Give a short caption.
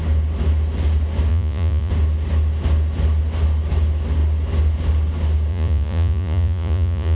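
Tugboat's diesel engines running steadily under way, a heavy low drone with an even throb.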